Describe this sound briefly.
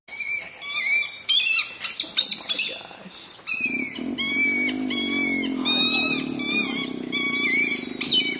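Rain falling.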